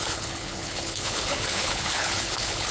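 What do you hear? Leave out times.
Plastic bubble wrap rustling and crinkling as hands fold it around a boxy object, with a scatter of faint crackles.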